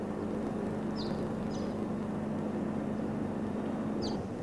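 Boeing Stearman biplane's radial engine droning steadily overhead. The drone's steady tone drops away about four seconds in, and three short high chirps sound over it.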